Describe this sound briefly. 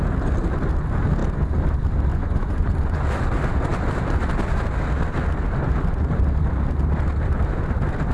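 Car driving at road speed heard from a microphone mounted outside on the bonnet: a loud, steady low rumble of wind buffeting the microphone mixed with engine and tyre noise.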